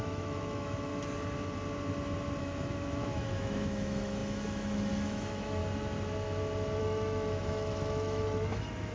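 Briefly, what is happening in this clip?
Volvo EW160A wheeled excavator's diesel engine and hydraulics running steadily under load, heard from inside the cab.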